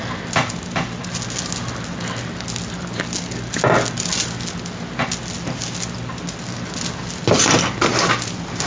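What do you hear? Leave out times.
Strands of a beaded necklace, mostly glass beads, clicking and rattling against each other and the wooden table as they are handled and untangled.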